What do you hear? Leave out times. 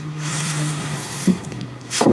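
Paperback manga volumes being slid and straightened by hand on an IKEA BILLY bookcase shelf: irregular light knocks as the books tap against each other and the shelf, with soft sliding and rubbing in between.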